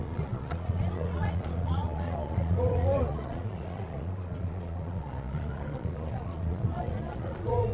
LA - martin luther king memorial parade at crenshaw / martin luther king jr, spectators and water sellers
CA, USA, 20 January, 13:30